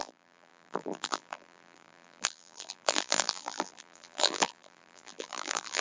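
Plastic shrink-wrap on a cardboard hockey card box being cut and peeled off, crinkling in irregular short bursts with a few sharp clicks. Near the end the handling gets busier as the wrap comes away and the box lid is opened.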